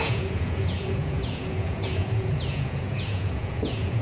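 A bird calling over and over, faintly: a short falling chirp about twice a second. There is a single soft tap just after the start.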